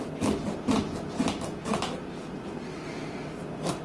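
Serrated knife sawing back and forth through the tough rind of a raw spaghetti squash, about two strokes a second. The strokes stop about two seconds in, and one more comes near the end.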